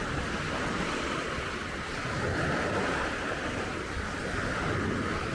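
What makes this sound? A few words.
ocean waves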